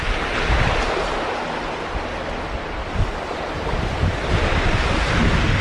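Wind buffeting the microphone in uneven low gusts over a steady rushing hiss, easing off in the middle and building again near the end.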